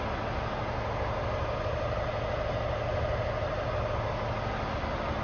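Volvo FH 540's 13-litre straight-six diesel idling steadily in neutral, heard from inside the cab.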